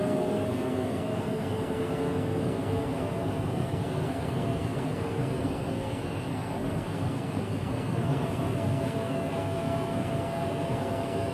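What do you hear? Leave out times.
Kanazawa Seaside Line 2000 series rubber-tyred automated guideway train running.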